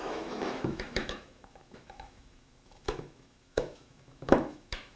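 Flathead screwdriver tip clicking and tapping against the metal casing of a Quantum Bigfoot hard drive while it is worked at the drive's edge: about five sharp, separate ticks spread over a few seconds. Soft rustling comes before them in the first second.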